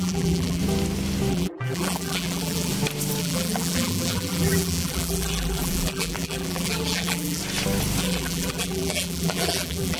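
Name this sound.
frying garlic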